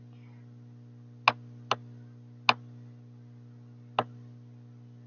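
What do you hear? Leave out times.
Computer mouse clicking: seven short, sharp clicks at uneven intervals, over a faint steady hum.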